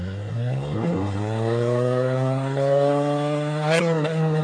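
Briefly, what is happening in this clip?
2007 Honda Accord's four-cylinder engine running through an HKS Hi Power titanium exhaust, heard at the tailpipe: it idles and is revved several times.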